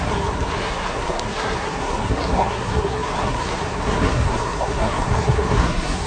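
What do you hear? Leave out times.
Wind buffeting the microphone of a bike-mounted camera while riding, a steady low rumble.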